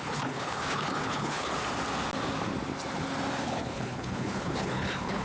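Engine of a livestock transport truck running close by, a steady low hum over road traffic noise.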